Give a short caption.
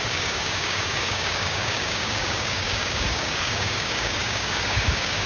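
Tiered stone fountain splashing.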